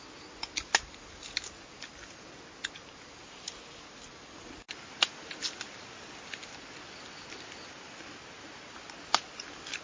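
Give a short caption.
Insects droning steadily at a high pitch.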